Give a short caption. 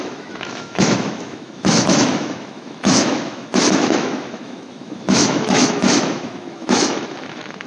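Consumer aerial fireworks bursting overhead.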